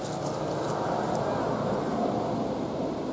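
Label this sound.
traffic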